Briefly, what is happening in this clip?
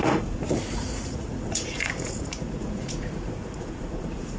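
Kitchen utensils knocking and scraping against a pot and bowl while a pot of soup is stirred with a wooden spoon: scattered knocks.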